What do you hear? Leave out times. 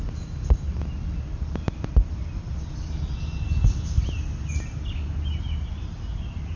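Outdoor background of small birds chirping faintly over a steady low rumble, with scattered bumps and clicks from a handheld camera being moved.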